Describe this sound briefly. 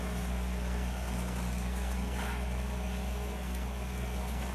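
Bobcat compact track loader's diesel engine running steadily with a low hum.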